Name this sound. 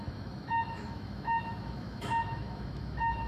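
patient monitor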